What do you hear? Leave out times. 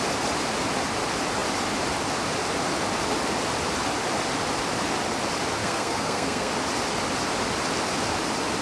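Mountain river rushing through rapids between boulders.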